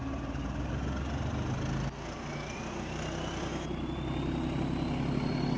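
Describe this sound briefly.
Class 14 diesel-hydraulic locomotive's Paxman Ventura diesel engine running under power as it passes close by, with a whine rising in pitch.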